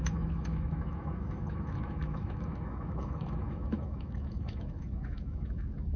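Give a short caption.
Tabby cat eating wet cat food from a plate.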